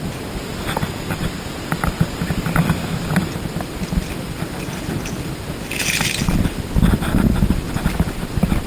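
Two dogs play-wrestling in a plush dog bed: faint scuffling, soft mouthing and light paw taps, with a louder flurry of scuffling and thumps about six seconds in.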